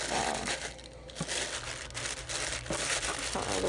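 Tissue paper crinkling and rustling as hands press and tuck it into a small cardboard mailer box, in uneven bursts with a brief lull about a second in.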